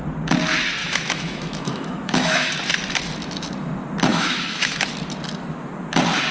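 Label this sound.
airsoft pistol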